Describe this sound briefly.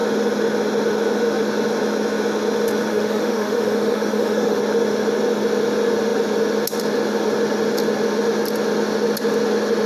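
1200-watt electric hot-air popcorn popper running with a steady fan-and-heater drone, while kernels pop sporadically: scattered sharp cracks, a dozen or so, spread through.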